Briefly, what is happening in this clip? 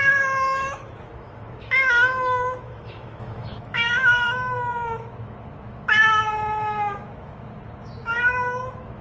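Mother cat meowing over and over, calling her kittens.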